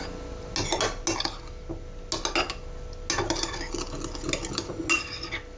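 Metal spoon stirring gelatin and water in a ceramic bowl, clinking against the sides in irregular clusters of taps.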